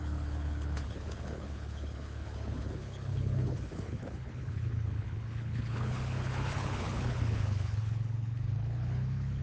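ATV engine running under way, rising in pitch about three and a half seconds in as it speeds up, then a rushing splash from about five and a half to eight and a half seconds in as the tyres go through a shallow muddy water crossing.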